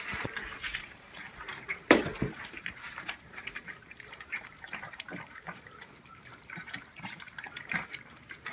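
A litter of five-week-old puppies lapping milk replacer from a shared stainless steel saucer bowl: a faint, continuous, irregular patter of small wet licking clicks, with one sharper click about one and a half seconds in.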